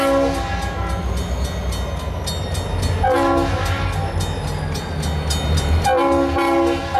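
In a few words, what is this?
train horn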